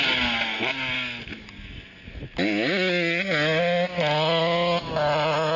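Suzuki RM125 two-stroke single-cylinder dirt bike engine. It winds down off the throttle and goes quieter, then about two and a half seconds in revs up sharply and holds at high revs, with a few short dips.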